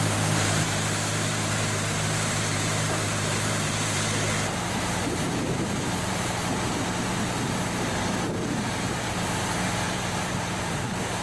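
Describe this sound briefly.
Heavy diesel engine of mining machinery running at a steady speed.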